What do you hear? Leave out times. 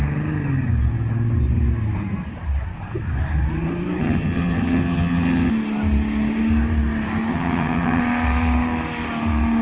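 Off-road 4x4 buggy's engine running hard on the track.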